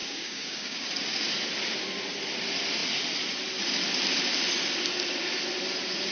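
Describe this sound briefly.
Hopkins looping steel roller coaster train running along its tubular track: a steady rumble of wheels on steel rail with a hiss above it.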